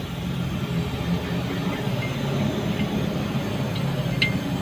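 A steady low engine hum, as of an engine idling, with one short sharp tick about four and a half seconds in.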